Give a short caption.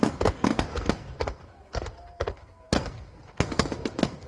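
A fireworks finale barrage: many shells bursting in rapid, overlapping bangs and crackles.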